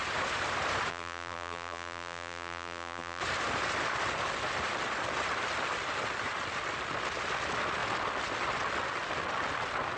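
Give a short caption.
Wind rushing over the microphone, mixed with road noise, from a camera carried along a road on a moving vehicle.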